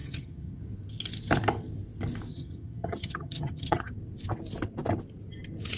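White onion being broken into pieces and dropped into the clear plastic bowl of a hand-pull vegetable chopper: irregular crackles, tearing of layers and light knocks on the plastic, in small clusters.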